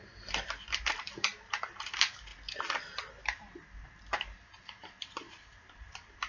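Plastic candy-whistle packaging being handled and torn open in the hands: scattered, irregular crinkles and clicks.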